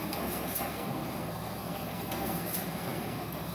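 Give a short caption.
Niagara SC2-200 200-ton mechanical punch press running, a steady low mechanical hum and clatter with scattered short clicks.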